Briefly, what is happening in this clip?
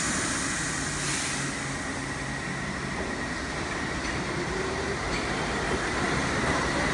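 New York City subway 6 train pulling out of a station.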